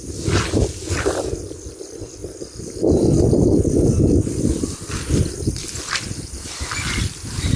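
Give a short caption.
Open-field outdoor ambience.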